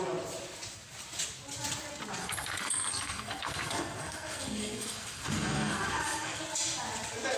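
People talking in the background, with a few light knocks and clicks about halfway through.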